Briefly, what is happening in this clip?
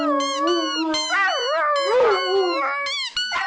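Several Irish wolfhounds howling together. Long low drawn-out howls are held under higher, shorter, yelping howls.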